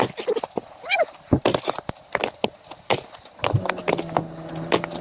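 Split firewood knocking and clattering as pieces are tossed onto a woodpile: several sharp wooden knocks at irregular intervals. A faint steady low hum comes in about two thirds of the way through.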